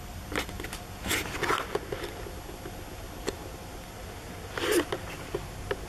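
Handling noise: a handful of light clicks and short rustles over a quiet room. The loudest come about one and a half seconds in, with another cluster about four and a half seconds in.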